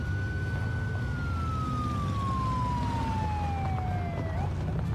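A police siren winding down in one long falling tone that breaks off about four seconds in, over the low rumble of a vehicle.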